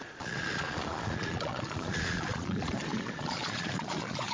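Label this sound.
footsteps in snow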